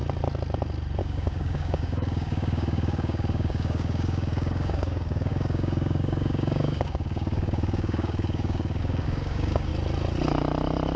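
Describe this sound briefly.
Honda CRF230F dirt bike's single-cylinder four-stroke engine while being ridden, the revs climbing several times as it accelerates and dropping back as the throttle eases.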